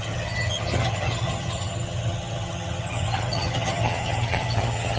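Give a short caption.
Shantui bulldozer's diesel engine running steadily with a deep drone, with clanking and rattling from the tracks and the rock fill it pushes.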